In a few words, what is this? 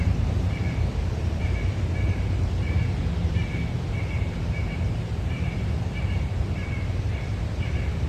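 animal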